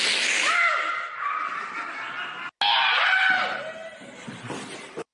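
A person screaming in fright at a prank scare: long high-pitched screams that rise and fall, broken twice by sudden cuts in the sound.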